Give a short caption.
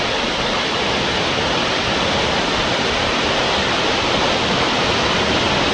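Tat Mok waterfall.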